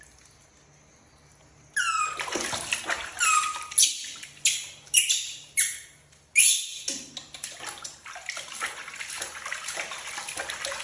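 Baby macaque giving a string of sharp, high-pitched squeals, each falling in pitch, starting about one and a half seconds in. After that, water splashes and sloshes in a plastic tub as the baby is bathed.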